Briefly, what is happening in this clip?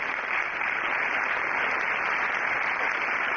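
A large auditorium audience applauding: dense, steady clapping at the close of a talk.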